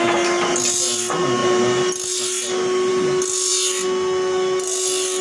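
Electric bench grinder motor running with a steady hum while its grinding wheel bites into the teeth of a band-saw blade, a harsh rasping grind that comes about once a second as each tooth is fed in. The blade is being resharpened after its teeth were dulled by nails in the old timber it was cutting.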